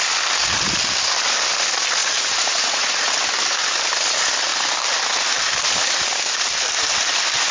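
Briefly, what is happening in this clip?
Skis sliding over snow: a steady hiss, with a few faint clicks.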